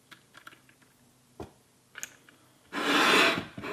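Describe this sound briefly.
Metal kitchen tongs clinking against a steel pot and cooked crayfish being clacked down onto a ceramic platter, a series of scattered sharp clicks and clinks.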